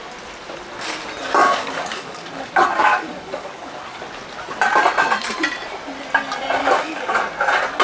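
Metal utensils clinking and scraping against bowls and pots, in several spells of clatter, the longest in the second half.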